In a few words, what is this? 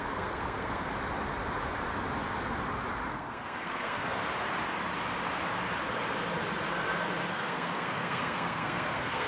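jet engine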